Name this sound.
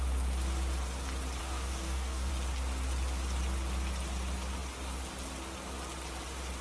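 rain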